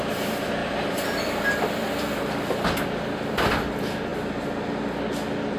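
Mercedes-Benz Citaro G articulated bus running, a steady engine and drivetrain hum with several held tones. Two sharp knocks come about two and a half and three and a half seconds in.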